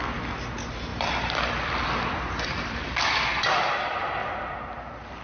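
Hockey skates scraping across rink ice, then sharp cracks of a hockey stick shooting a puck. The loudest crack comes about three seconds in and rings out, echoing in the arena.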